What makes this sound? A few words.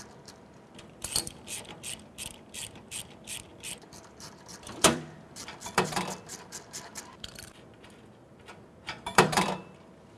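ratchet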